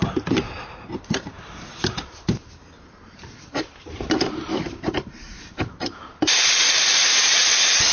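Scattered metal clicks and taps of a wrench working the fittings of a radiant-heat manifold. About two-thirds of the way in, a loud steady hiss starts suddenly: compressed air rushing in through a gauge fitting to pressurise the radiant-floor tubing for a pressure test.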